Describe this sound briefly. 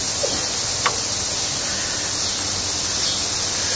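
Steady high-pitched chorus of insects, with a few faint clicks as a takedown recurve bow is bent and strung.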